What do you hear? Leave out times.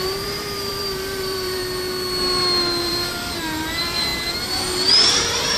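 The FMS 70 mm 12-blade electric ducted fan of a Starmax F-5 RC jet whining in flight, its pitch drifting up and down with the throttle.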